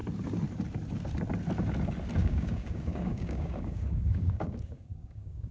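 Hart 40V brushless cordless push mower running with its deck set low, passed over brick pavers to suck up dried grass clippings, with wind buffeting the microphone. The sound drops away sharply about five seconds in.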